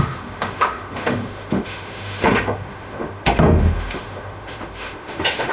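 A wooden interior door with a round metal knob being opened and pushed shut: a series of knocks and latch clicks, with the loudest, a heavy thud of the door closing, about three seconds in.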